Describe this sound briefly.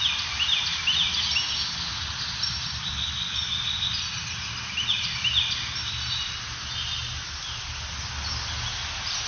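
Songbirds singing outdoors.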